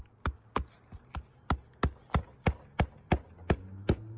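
Hand hammer driving roofing nails under a lifted asphalt shingle tab: about fourteen sharp strikes, starting slowly and settling into a steady beat of about three a second that grows louder.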